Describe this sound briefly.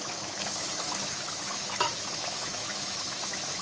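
Thick spiced masala gravy bubbling and sizzling in a pan: a steady hiss with small crackling pops.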